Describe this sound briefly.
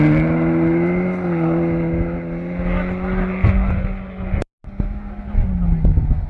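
Volvo 360 rallycross car's engine revving hard through a gravel corner, its pitch holding, dipping and climbing again as the throttle is lifted and reapplied.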